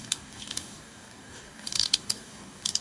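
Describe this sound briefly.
Small plastic parts of a Gundam model kit clicking and rattling against each other in the fingers, in three short flurries of light clicks, as a part is turned and fitted into place.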